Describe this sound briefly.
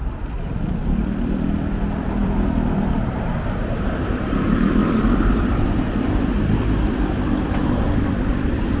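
Road traffic on the street alongside: cars going by with a low rumble and tyre hiss.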